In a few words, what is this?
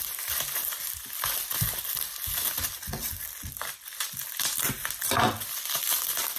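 bubble wrap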